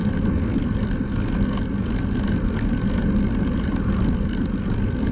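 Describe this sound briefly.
Steady wind rush over the microphone of a handlebar-mounted action camera on a road bike riding at speed, mixed with the rolling noise of the tyres on asphalt.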